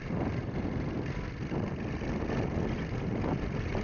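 ATV engine running while being ridden, heard as a steady low rumble mixed with wind buffeting the microphone.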